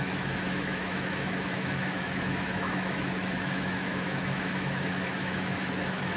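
Room ventilation running: a steady low hum with an even hiss.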